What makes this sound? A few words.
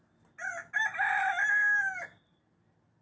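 rooster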